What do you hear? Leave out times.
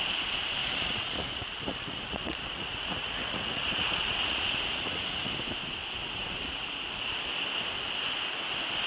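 Wind buffeting the microphone over the wash of breaking surf, with a steady high-pitched hiss.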